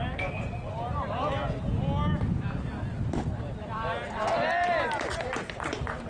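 Voices calling and shouting across a baseball field, in several drawn-out calls. One sharp crack comes about three and a half seconds in, and a run of quick clicks follows near the end.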